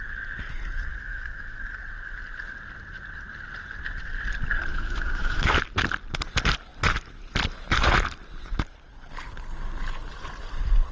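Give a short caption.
Bass boat's outboard motor running, a steady hum, with water splashing and lapping along the hull beside the microphone.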